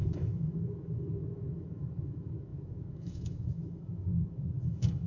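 Steady low rumble of a car driving, heard from inside the cabin, with three short knocks: near the start, about three seconds in, and a sharper one near the end.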